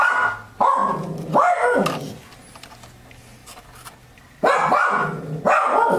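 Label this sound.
dog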